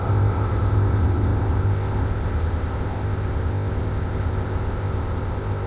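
Cessna 172's piston engine and propeller in flight, a steady low drone that does not change, heard in the cockpit audio.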